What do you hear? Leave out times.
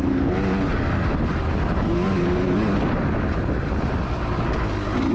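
Small-bore two-stroke enduro motorcycle engine revving hard while being raced, its pitch climbing and falling again and again with throttle and gear changes, with a few brief drops where the throttle is chopped.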